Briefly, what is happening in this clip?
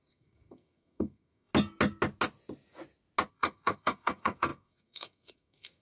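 Kindling being made: thin wooden slats split into sticks with a knife over a wooden board, giving a series of sharp clicks and cracks.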